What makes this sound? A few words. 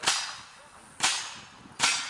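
gunshot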